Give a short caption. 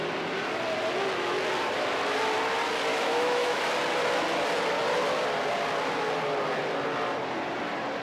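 A field of dirt-track modified race cars running at speed, their V8 engines rising and falling in pitch as they work around the oval.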